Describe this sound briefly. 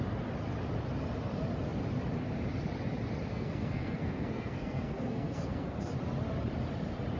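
Niagara Falls, a steady, loud rush of falling water, heaviest in the low end and unbroken throughout.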